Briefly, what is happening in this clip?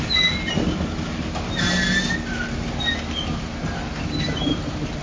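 Freight train's open hopper cars rolling past on steel wheels, with steady rumble and clicking over the rail joints. Short high wheel squeals chirp again and again throughout.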